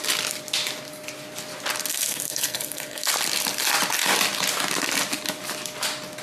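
The wrapper of a Topps Finest baseball card pack crinkling and tearing as it is ripped open by hand. It is loudest about three to four seconds in, with one sharp crack.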